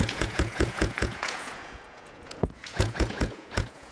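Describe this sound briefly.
Airsoft guns firing: strings of sharp cracks and clicks in rapid stretches.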